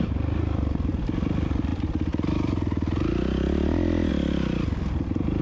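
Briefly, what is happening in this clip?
Dirt bike engine heard from on board while being ridden.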